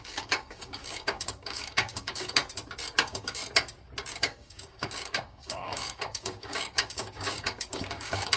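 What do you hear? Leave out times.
A 9/16 ratcheting wrench clicking rapidly in short runs of strokes as it turns a seat-mounting bolt under a lawn tractor seat.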